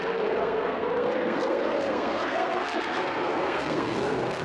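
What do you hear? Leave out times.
Loud jet noise from a Eurofighter Typhoon's twin Eurojet EJ200 turbofans, with a sweeping, phasing whoosh as the jet passes and turns.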